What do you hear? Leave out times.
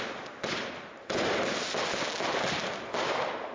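Consumer firework cake firing in a fast series of pops and crackling bursts.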